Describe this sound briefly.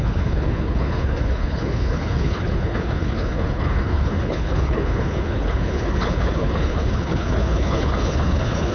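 R188 subway train running into an elevated station on the 7 line.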